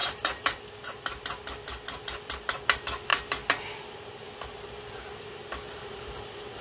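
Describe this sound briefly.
A metal spoon stirring thick curry sauce in a metal frying pan, knocking and scraping against the pan in two spells of quick clicks.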